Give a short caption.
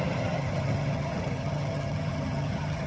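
Kubota DC-70 combine harvester's diesel engine running steadily under load while it cuts and threshes rice, growing fainter as the machine moves away.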